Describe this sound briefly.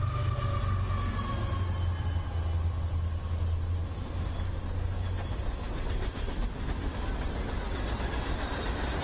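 Diesel freight train approaching and passing.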